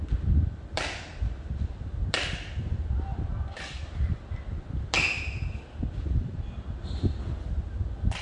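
Sharp hand slaps of a wushu routine, five of them, about one every second and a half with a longer gap before the last. Each one rings briefly in a large echoing hall, over a steady low rumble.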